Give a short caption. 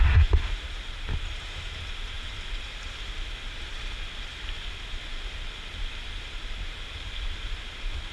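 Indoor swimming pool hall ambience: a steady watery hiss.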